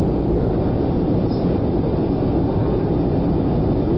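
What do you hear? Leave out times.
Airbus A380 cabin noise in flight.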